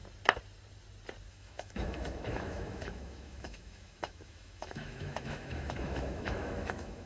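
Sharp clicks and taps at uneven intervals over a low rumble that swells twice and fades.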